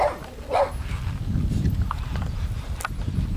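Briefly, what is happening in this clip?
A small dog barking over and over in quick runs through most of the stretch.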